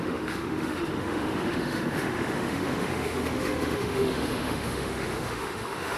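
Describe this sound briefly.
Heavily overloaded Ashok Leyland truck's diesel engine running steadily under load as the truck moves slowly past.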